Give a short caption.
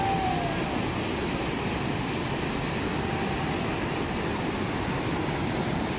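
Steady rush of water pouring over a large waterfall on the Youghiogheny River.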